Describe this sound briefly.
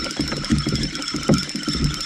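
Fishing reel cranked quickly to wind in the line, with a faint steady whine from the reel and irregular knocks of rod and hands against the kayak.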